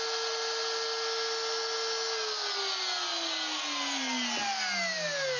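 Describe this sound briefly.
Router on a homemade pantograph running at a steady high-pitched whine while making a test cut in wood.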